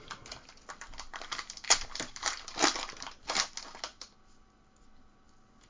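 Plastic trading-card pack wrapper (2020 Topps Stadium Club Chrome) crinkling as it is picked up from a stack and torn open, a run of sharp crackles that stops about four seconds in.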